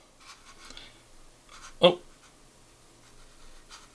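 Computer mouse sliding on the desk with a few faint clicks and rubs, over a faint low steady hum.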